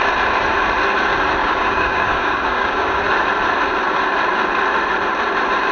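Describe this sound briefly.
Small boat motor running steadily with a whirring, even pitch, close to the microphone at the waterline.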